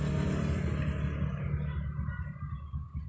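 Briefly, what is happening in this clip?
A motor vehicle passing by.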